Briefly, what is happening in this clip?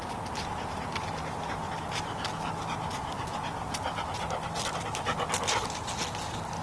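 Rough collie panting close by.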